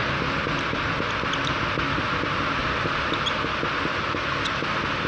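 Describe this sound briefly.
Marker pen writing on a whiteboard.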